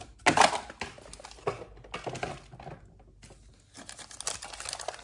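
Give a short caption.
Plastic packaging crinkling and rustling in several stretches as it is handled and pulled open, with a few sharp knocks and taps in between.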